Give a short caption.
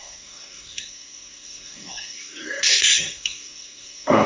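Blue-and-gold macaw calling now and then.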